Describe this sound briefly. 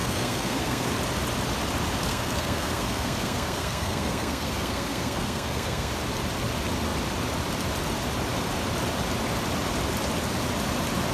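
Torrential rain pouring down steadily in a severe thunderstorm, a constant hiss of rain hitting the ground and pavement.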